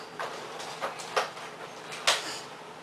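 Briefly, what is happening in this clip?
Clear plastic toy packaging rustling and crinkling as it is handled, with irregular sharp clicks and knocks.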